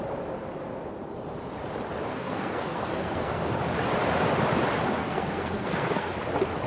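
Sea water rushing along the hull of a moving catamaran, mixed with wind on the microphone, growing a little louder around the middle.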